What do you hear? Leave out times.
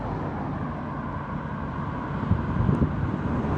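Cars driving past on a road, in several short clips joined by abrupt cuts. The clips include a Maserati 4200GT's V8 as it turns and a TVR roadster's V8 pulling away, with engine notes rising as they accelerate over traffic noise.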